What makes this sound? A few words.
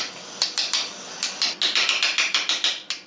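hand tool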